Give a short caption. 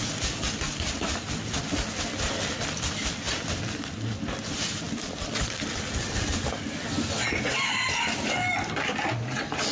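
Dry ground feed poured from a sack into a plastic bucket, a continuous rustling hiss.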